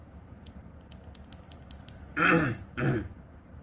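A man laughing briefly: two short voiced bursts with falling pitch about two and a half and three seconds in, and another right at the end.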